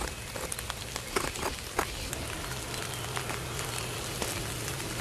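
Light, scattered clicks and taps of a thin wooden drawer stopper being handled and fitted against a wooden drawer and its opening, with a faint low hum coming in about halfway.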